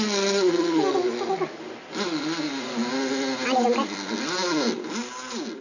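Small 12 V DC motor of a homemade drill press whining as its bit is pressed down into a thin strip of soft wood, the pitch wavering up and down as the bit bites. It stops abruptly near the end.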